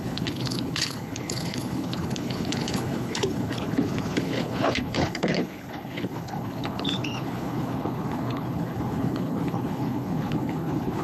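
Metal clicks and jangles of fishing tackle and knocks against a plastic kayak as a freshly landed bass is unhooked and handled, with a cluster of louder knocks about five seconds in, over steady wind noise.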